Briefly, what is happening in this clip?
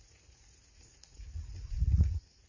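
Food sizzling faintly in a frying pan on a small camp stove.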